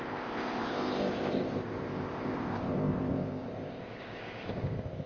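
A car passing on the road close by: tyre and engine noise swells to a peak about a second in and fades away over the next few seconds.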